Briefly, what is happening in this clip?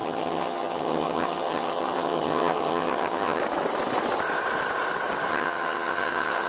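Suzuki VanVan 200 motorcycle's single-cylinder engine running while riding, with wind rushing past.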